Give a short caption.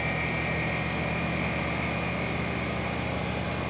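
Outdoor unit of a 3-ton air-source heat pump running steadily: the reciprocating compressor, speed-controlled by a variable frequency drive, hums low and even with its condenser fan, running normally.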